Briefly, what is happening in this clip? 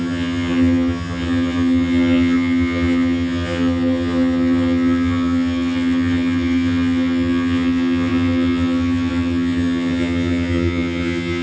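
Kawasaki ZX-6RR's inline-four engine running at high revs under load, heard on board over heavy wind rush.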